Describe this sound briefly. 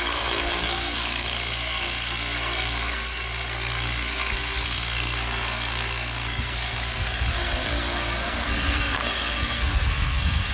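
Small unmanned helicopter in flight: a steady, high whine of its engine and rotors, with its pitch shifting slightly as it manoeuvres.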